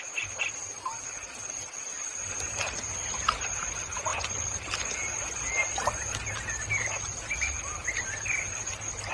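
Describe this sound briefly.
Tropical forest ambience.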